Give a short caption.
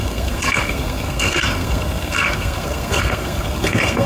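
Hoe blade chopping and scraping into soil.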